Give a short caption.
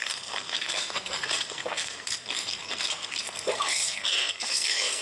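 Close-miked chewing and lip-smacking on sticky braised pork belly: a dense, irregular run of wet clicks and smacks.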